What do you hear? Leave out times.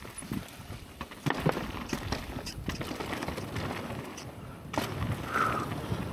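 Mountain bike being ridden along a dirt trail: tyres rolling over the rough ground with the bike rattling and knocking irregularly over bumps.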